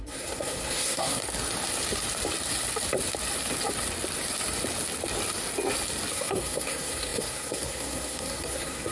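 Chopped onion and curry leaves sizzling in hot oil in a clay pot, a steady hiss with scattered pops, the loudest about two and a half and six seconds in. The clay pot keeps the tempering from crackling hard.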